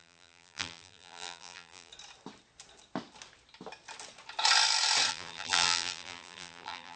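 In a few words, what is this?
chain hoist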